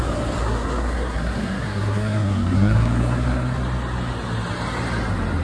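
A motor vehicle's engine running nearby, a low hum that grows louder to a peak about halfway through and then eases off, as when a vehicle passes.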